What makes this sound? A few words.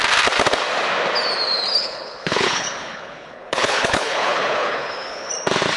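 fireworks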